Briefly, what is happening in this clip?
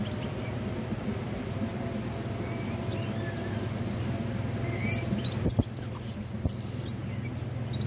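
Pin-tailed parrotfinch singing.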